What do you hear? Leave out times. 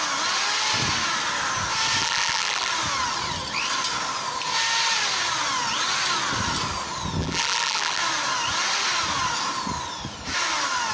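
Corded electric drill boring holes through a thin painted sheet-metal strap: two short bursts early on.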